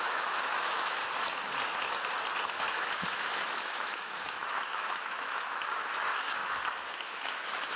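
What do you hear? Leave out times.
Congregation applauding, a dense patter of many hands clapping.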